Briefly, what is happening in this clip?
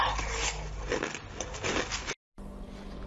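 Crushed ice being bitten and chewed, with quick, crisp crunches close to the mouth.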